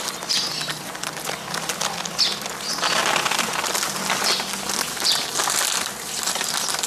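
Plastic snack packets crinkling as hands rummage through them and pull one open: irregular crinkles and rustles, busiest from about two and a half seconds in.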